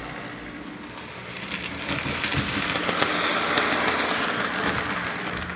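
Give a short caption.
Model railway train running.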